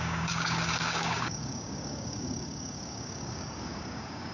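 A steady low hum with a burst of rustling noise on the microphone about half a second in, as the camera is swung around. Both stop abruptly, leaving faint outdoor ambience with a steady high-pitched insect drone.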